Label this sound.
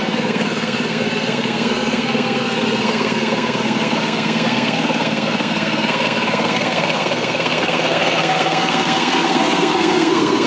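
power tiller engine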